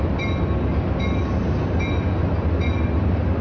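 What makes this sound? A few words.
train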